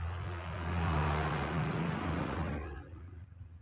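A motor vehicle passing by: its engine noise swells, holds for a couple of seconds, and fades away near the end.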